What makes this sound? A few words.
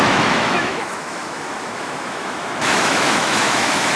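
ocean waves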